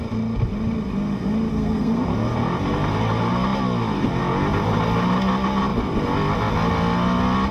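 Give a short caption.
Koenigsegg Agera RS twin-turbo V8 at full throttle from a standing start, heard from inside the cabin. The engine note rises through each gear.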